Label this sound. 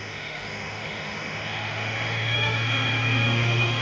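insect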